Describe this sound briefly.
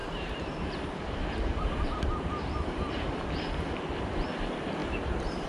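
Outdoor background ambience with birds calling.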